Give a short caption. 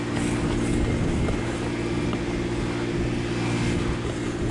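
Pressure-washing rig's engine running at a steady drone.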